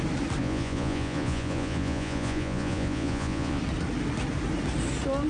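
Steady low outdoor background noise, with faint ticks about once a second.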